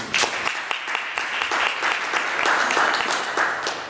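Audience applauding: many hands clapping, swelling and then fading out near the end.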